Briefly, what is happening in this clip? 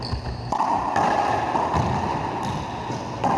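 Racquetball play: the hard rubber ball cracking off racquets and the court walls several times at irregular intervals, each hit ringing in the echo of the enclosed court, over a steady low hum.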